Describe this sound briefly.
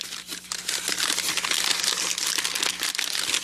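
Shredded-paper box filler and tissue paper rustling and crinkling as hands dig through them, in uneven surges with short lulls.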